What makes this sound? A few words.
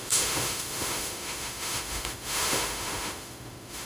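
handling noises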